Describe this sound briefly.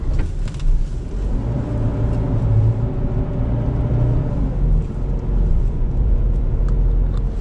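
A 4WD driving slowly over a rutted sandy bush track, heard from inside the cabin: a steady low engine and road rumble, the engine note rising and falling, with a couple of sharp knocks.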